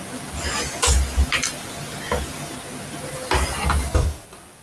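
A handful of faint, irregular clicks from a computer mouse and keyboard as text is selected and moved in a form.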